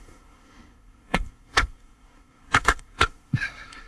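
Five short, sharp clicks, spaced irregularly over about two seconds after a quiet opening second.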